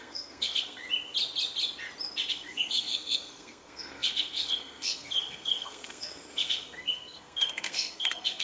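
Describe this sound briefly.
Male orange-bellied leafbird singing: rapid, chattering runs of short, varied whistled notes, much of it mimicry of other birds' calls, broken by brief pauses while it feeds.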